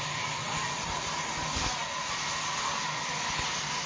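Large sawmill band saw running steadily, its blade cutting a board of jackfruit wood: a constant hiss with a steady high whine over a low hum.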